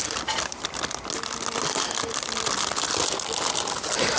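A plastic bag rustling and crinkling as it is handled and opened, with many small sharp crackles.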